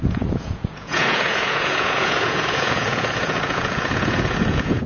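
A power saw cutting roofing. It starts about a second in, runs steadily for about four seconds and cuts off suddenly.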